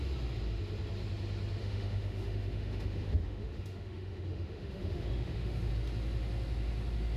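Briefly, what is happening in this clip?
Scania bus's diesel engine pulling steadily under way, heard from inside the passenger saloon with road rumble.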